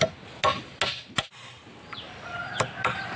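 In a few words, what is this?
hammer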